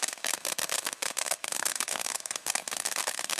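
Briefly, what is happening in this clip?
Short Circuit fountain firework burning.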